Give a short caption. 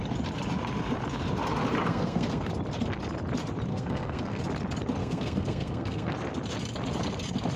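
Wooden horse-drawn cart rolling over a gravel road: a steady rattle and crunch of the wheels, chains and harness, with the horse's hoofbeats on the stones.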